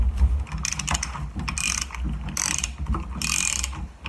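Ratchet wrench clicking in short runs, about one a second, as it is swung back and forth to unscrew the 30 mm top cap of a motocross front fork.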